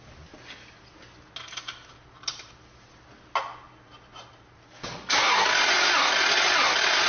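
A few light metal clicks as the compression gauge hose is fitted into the spark plug hole. Then, about five seconds in, the four-cylinder engine is cranked over by its starter without firing, with a rhythmic pulsing as each cylinder comes up on compression. This is the cranking for a wet compression test, with oil squirted into the cylinder.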